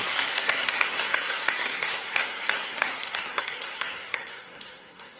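Rink audience applauding, the clapping thinning out to a few separate claps and fading away.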